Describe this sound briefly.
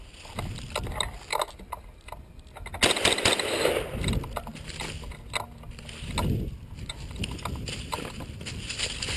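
Handling and movement noise of an AR-15 carrying a rifle-mounted camera: irregular rustling and light knocks.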